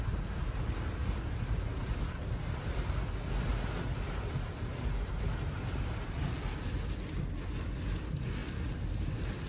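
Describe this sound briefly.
Thunderstorm wind and heavy rain beating on a car, heard from inside: a loud, steady rush with strong low buffeting of wind on the microphone.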